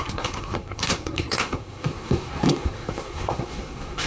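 A hard guitar case being handled and shut: about six separate clicks and light knocks, irregularly spaced.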